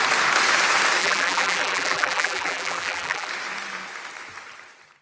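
Concert audience applauding, the applause fading gradually and then cutting off to silence near the end.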